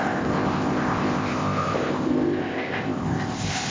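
Steel dive coaster train running through its splashdown water trough: a rushing train-on-track noise builds into a loud hiss of spraying water near the end.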